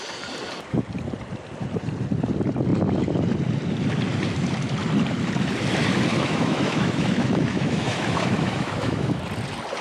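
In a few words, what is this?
wind and waves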